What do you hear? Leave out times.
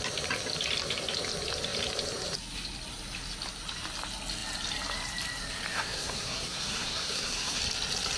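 Plantain puff puff dough balls deep-frying in hot oil in a metal frying pan: a steady sizzle full of small pops and crackles.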